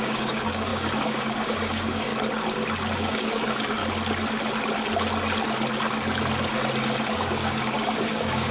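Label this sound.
aquarium water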